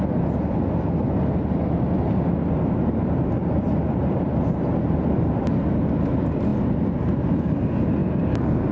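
Jet airliner cabin noise in flight: a loud, steady, deep rush of engines and airflow, with no change in pitch.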